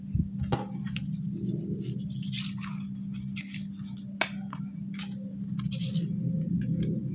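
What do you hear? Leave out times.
Paper sticker sheets and cards handled and shuffled by hand: many short, crisp rustles, flicks and taps, over a steady low hum.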